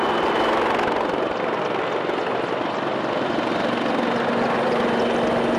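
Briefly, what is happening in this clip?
AgustaWestland AW159 Wildcat HMA2 helicopter flying low past: steady, loud rotor noise with a thin high whine from its twin turboshaft engines.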